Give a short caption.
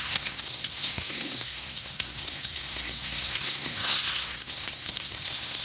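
Eggs frying in hot oil in a wok: a steady sizzle dotted with fine crackles and spatters.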